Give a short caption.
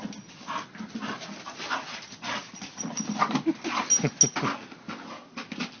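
A bull terrier cross worrying a ball on slushy paving: dog noises and breathing, mixed with irregular scrapes and knocks of its paws and the ball on the ground.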